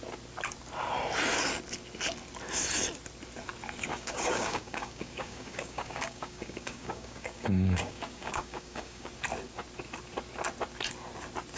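Close-up chewing of grilled Patagonian toothfish, with many small wet mouth clicks and smacks. About seven and a half seconds in there is a short hummed "mm" through closed lips.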